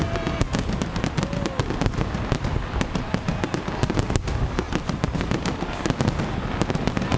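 Large aerial fireworks display: a dense, continuous barrage of shell bursts and crackling, many sharp bangs every second.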